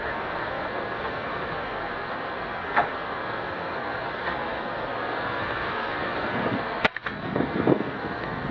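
Steady background hiss, broken about three-quarters of the way through by one sharp crack: a Daisy 880 multi-pump pneumatic air rifle firing, followed by a few small clicks.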